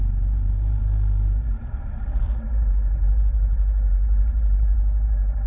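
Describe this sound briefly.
Yamaha Grizzly ATV engine running under throttle as the quad churns through mud.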